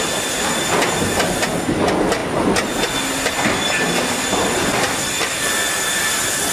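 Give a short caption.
Particleboard production-line machinery running, roller conveyors and forming equipment.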